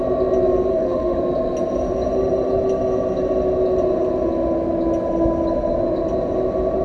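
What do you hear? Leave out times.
Dark ambient drone: several sustained tones that drift slowly in pitch over a noisy low rumble, with faint scattered ticks.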